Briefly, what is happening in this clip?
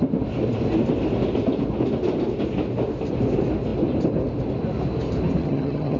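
Cabin noise of an Odakyu limited express train running at speed: a steady low rumble from the running gear, with a few sharp clicks scattered through it.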